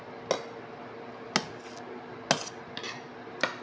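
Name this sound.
eating clicks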